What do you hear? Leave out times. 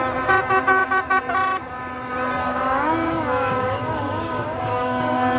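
Horns blaring over a celebrating street crowd.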